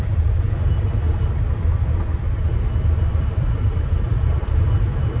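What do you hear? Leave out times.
Steady low rumble of a car heard from inside the cabin, even throughout.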